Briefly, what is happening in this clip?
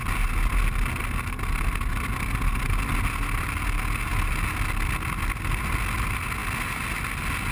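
BMW 135i on track at speed: heavy wind noise over the outside-mounted camera with the turbocharged straight-six engine running underneath.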